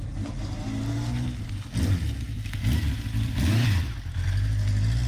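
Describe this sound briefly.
Kawasaki ZX750 A1 (GPz750) motorcycle's inline-four engine, an old bike brought back into running order.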